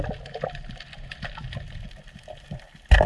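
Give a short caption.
Underwater sound at a diver's action camera: muffled water sloshing and bubbling.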